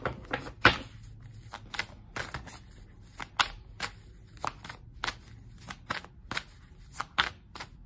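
A deck of oracle cards being shuffled by hand: a run of short, soft snaps and slaps, about two or three a second.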